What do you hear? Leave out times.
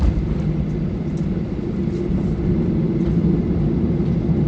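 Steady low engine rumble with a constant droning hum, from inside a large vehicle.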